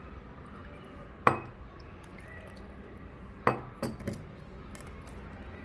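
Stainless steel kitchenware clinking: two sharp metallic clinks about two seconds apart, the second followed by a couple of lighter taps.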